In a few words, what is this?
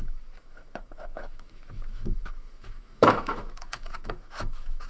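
card box wrapper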